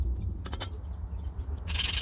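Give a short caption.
A red-hot leaf-spring steel blade is quenched in a bowl of oil, giving a short hiss as it goes in over a low steady hum.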